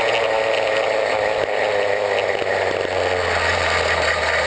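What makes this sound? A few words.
bicycle engine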